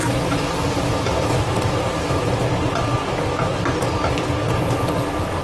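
Water boiling in a pan, with scattered light clicks as chopsticks lift blanched okra pods out and tap against the cookware.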